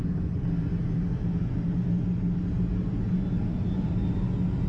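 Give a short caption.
Helicopter turbine engine and rotor running on the ground, heard inside the cockpit, a steady low rumble with a constant hum.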